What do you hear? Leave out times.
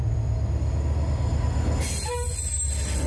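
Irish Rail 071 class diesel-electric locomotive, with its EMD 12-cylinder two-stroke diesel, sounding three short horn blasts as it approaches.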